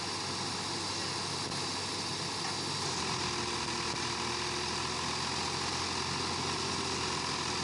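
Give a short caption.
Rice thresher running steadily, with the drone of the engine that drives it and the rush of straw and grain passing through.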